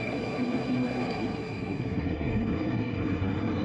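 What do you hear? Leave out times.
Electric rail vehicle running: a steady rumble under several high, steady whining tones.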